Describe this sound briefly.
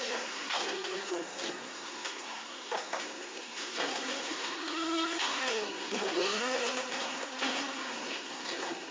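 Sharp metallic clinks and taps at irregular intervals as steel parts are handled and set against one another, over a wavering tone that glides up and down.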